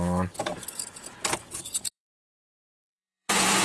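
Keys jangling and light clicks for about a second and a half, after a short murmur from a voice; then a cut to silence, and near the end the steady low hum of an idling engine begins.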